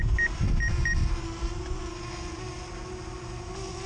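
Drone remote controller sounding a rapid warning beep, short high pips about four a second that stop about a second in: the alert for a drone battery too cold to fly. Wind rumbles on the microphone at first, then a steady faint hum remains.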